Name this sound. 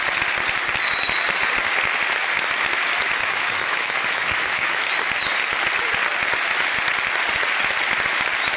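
applause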